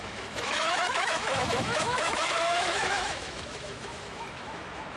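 Electric RC speedboat with a brushless motor running on the water, its motor whine wavering with the throttle over spray and hull noise; it is loud from about a second in and dies down after about three seconds.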